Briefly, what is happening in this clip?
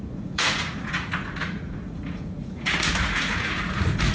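A puppy batting an ice cube around a hard floor: a light click.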